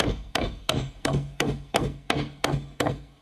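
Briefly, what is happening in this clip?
Hammer driving nails into wooden planks: a few scattered taps.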